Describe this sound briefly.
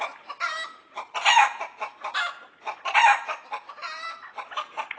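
Chickens cackling.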